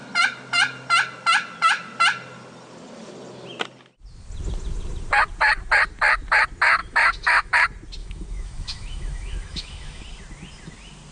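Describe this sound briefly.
Turkey calling.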